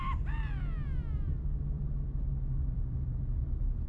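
A two-note wolf whistle: a rising note that ends just after the start, then a second note that slides down for about a second. After it only the steady low rumble of the car's engine and tyres heard inside the moving cabin.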